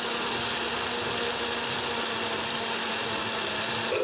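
Moulinex electric blender motor running steadily, grinding soaked almonds, poppy seeds, coconut and milk into a smooth paste; its tone shifts slightly near the end.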